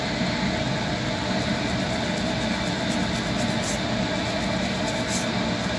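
Fingernails scratching a dry, flaky scalp through tightly coiled hair, a soft scratchy rasp over a steady hiss.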